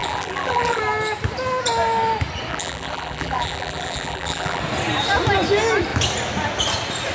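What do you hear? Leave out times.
Basketball dribbled on a hardwood gym floor, with sneakers squeaking in short chirps on the court and spectators talking in the echoing hall.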